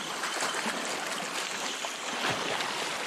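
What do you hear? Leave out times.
Shallow sea water lapping and fizzing at the edge as small waves wash in, a steady wash sprinkled with tiny splashes and bubble pops.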